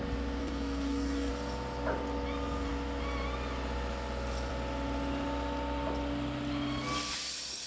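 Wheeled material handler's engine running steadily with a constant multi-tone hum while its lifting magnet carries a load of steel turnings. Near the end a rattling hiss sets in as the turnings begin to drop from the magnet.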